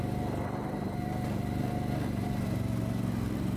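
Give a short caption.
Six-wheel Argo amphibious ATV's engine running steadily as the vehicle drives along, heard from aboard.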